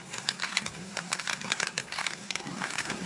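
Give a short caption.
A Rubik's Cube being scrambled by hand.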